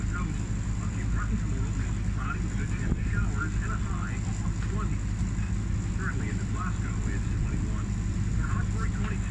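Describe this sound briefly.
Lobster boat's engine running steadily with a constant low hum while the trap hauler pulls up rope, with a few sharp knocks and clatter as the trap comes over the rail.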